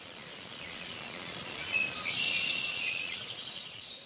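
Outdoor ambience with a bird calling: a rapid, high trill about two seconds in, with a few shorter chirps around it, over a steady hiss that swells and then fades.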